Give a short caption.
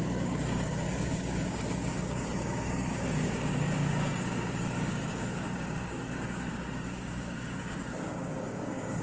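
Scag Turf Tiger zero-turn mower's Caterpillar diesel engine running steadily under load while mowing tall grass, getting louder as the mower comes closer.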